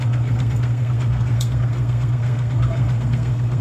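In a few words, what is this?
motor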